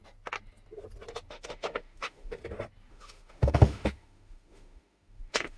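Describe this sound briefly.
Hands handling workshop parts and pieces of wood.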